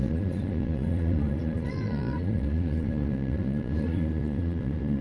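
Jet airliner's engines in flight heard from inside the cabin: a loud, steady drone with a deep rumble and steady humming tones.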